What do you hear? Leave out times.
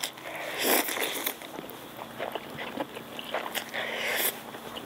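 A person slurping and chewing noodles at close range.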